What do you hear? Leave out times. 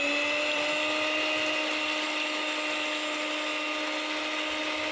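Electric hand mixer whipping egg whites in a glass bowl: a steady motor whine with the beaters whirring.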